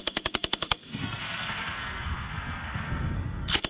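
M240B belt-fed 7.62 mm machine gun firing a short burst of about ten rounds in under a second, then a second burst starting near the end. A steady rush of noise fills the gap between the bursts.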